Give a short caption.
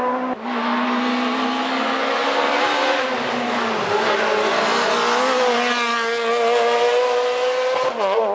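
Rally car engines driven hard on a forest special stage, the revs climbing and dropping repeatedly through gear changes.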